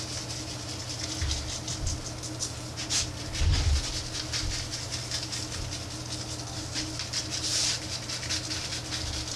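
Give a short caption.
Dry BBQ rub being shaken from a plastic shaker bottle, a fast patter of seasoning rattling out and falling onto racks of raw spare ribs on paper. A steady low hum runs underneath.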